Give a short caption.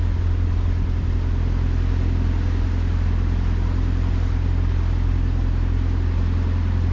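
Boat taxi's engine running at a steady speed, heard on board as a loud, even low drone.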